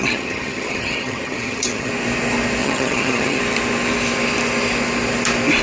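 A steady, low machine hum, like a fan or compressor running, with a sharp click about one and a half seconds in and another light click near the end.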